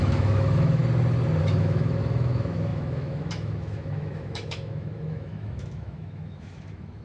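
A motor engine running with a steady low hum that fades away over the last few seconds. A few short, sharp clicks come about three and a half, four and a half and five and a half seconds in.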